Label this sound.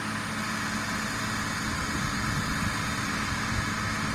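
piling rig engine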